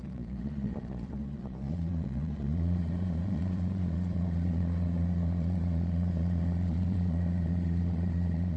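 Datsun Fairlady roadster's R16 inline-four engine pulling along at steady revs: its note climbs a little and grows louder about one and a half to two and a half seconds in, then holds one even pitch.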